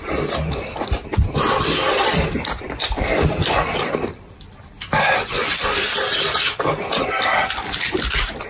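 Close-up eating sounds: the wet squelch and tear of braised head meat pulled apart by hand in thick chilli sauce, with chewing, lip-smacking and breathing, and many small irregular clicks. There is a pause of about a second near the middle.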